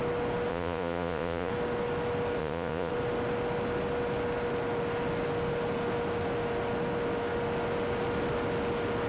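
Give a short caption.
Brushless electric motor and propeller of a small EPP FPV plane (Turnigy 2822 motor, 7060 slow-fly prop) whining steadily in flight, under heavy wind rush on the onboard microphone.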